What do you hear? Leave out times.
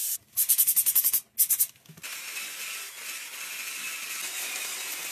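A trigger spray bottle squirts a few times.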